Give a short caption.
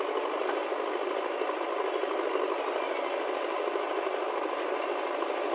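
Diesel engines of a JCB 3DX backhoe loader and a Mahindra tractor running steadily while the backhoe loads the tractor's trolley.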